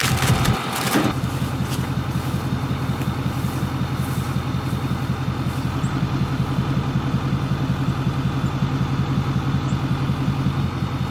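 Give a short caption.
Pickup truck driving on a gravel road, heard from inside the cab: a loud, steady engine and road rumble.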